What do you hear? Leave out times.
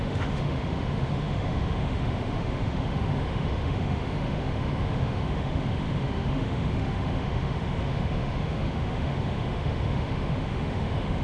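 Steady cockpit noise of an Airbus A320neo on final approach: a constant low rumble of airflow and engines with a faint hum.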